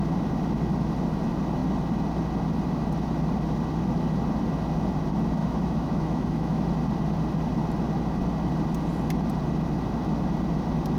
Soundscapes > Other
inside of my freezer
sounds like a delta flight own sound recorded with iphone 16 pro voice memos app
freezer, fridge, ice